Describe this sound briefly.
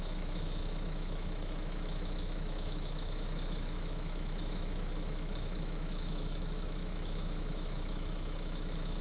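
Diesel engine of a Volvo ALX400 double-decker bus, heard from inside on the upper deck, running steadily at what sounds like idle.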